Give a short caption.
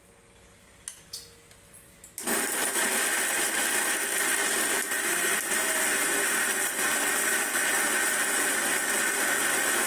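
A few light clicks as the small steel jar is seated on an Indian mixer grinder.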